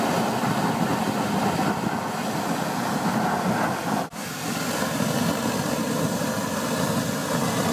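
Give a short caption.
Water jetter (US Jetter, 18 gpm) running steadily under load while high-pressure water drives the Warthog root cutter through the sewer line, with water gushing out of the opened pipe.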